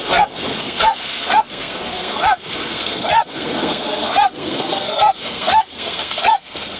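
A dog barking again and again, short sharp yelps about once a second, over a steady rush of water.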